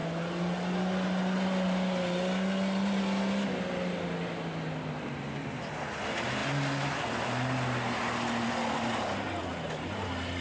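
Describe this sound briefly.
A Nissan 4x4's engine revving hard as it drives a loose dirt course.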